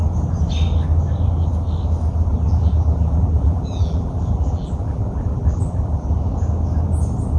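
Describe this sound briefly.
Lakeside ambience: scattered short bird chirps and calls, irregular and overlapping, over a steady low rumble of a gentle breeze.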